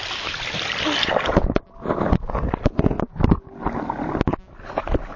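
Small stream water rushing steadily. From about one and a half seconds in come a run of heavy bumps and rumbles on the camera's microphone, mixed with splashing, as the camera is pushed down into the water.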